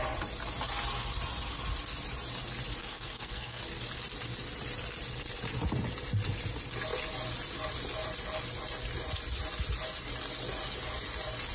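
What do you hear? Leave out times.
Bean sprouts sizzling in a hot nonstick frying pan.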